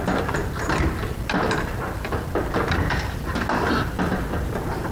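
Scattered light clicks, ticks and scrapes as a throttle cable is threaded and pulled through an ultralight's aluminium tube frame, with one sharper click a little past halfway.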